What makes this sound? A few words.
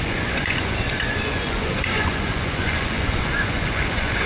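spoon and cup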